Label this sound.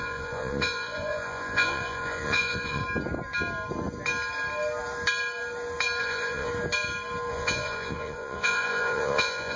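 locomotive bell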